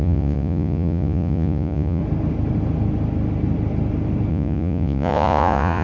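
Car engine running with a steady low hum, heard from inside the vehicle. Near the end a rush of hiss comes in for about a second.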